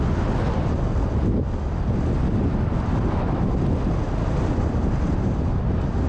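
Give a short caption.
Car driving along a road: steady road noise with wind blowing on the microphone.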